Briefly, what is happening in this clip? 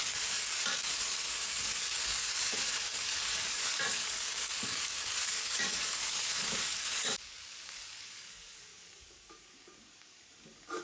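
Vegetables sizzling in hot olive oil in a deep non-stick frying pan while a wooden spatula stirs them, knocking and scraping against the pan.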